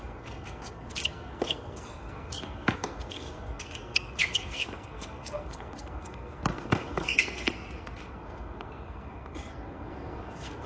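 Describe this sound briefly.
Tennis singles rally on a hard court: a string of sharp racket-on-ball hits and ball bounces, with short squeaks of tennis shoes on the court surface.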